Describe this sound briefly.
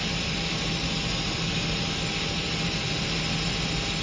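A Robinson R66 turbine helicopter in cruise flight, heard from inside the cockpit. A steady, unbroken drone of rotor and turbine engine, with a faint steady whine above it.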